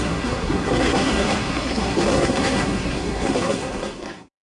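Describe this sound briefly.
Hornby Dublo 'Duchess of Montrose' model locomotive running on tinplate three-rail track.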